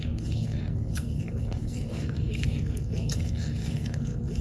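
Sipping liquid from a torn-open single-serve pouch: small irregular mouth clicks and sucks, with faint handling of the pouch, over a steady low hum.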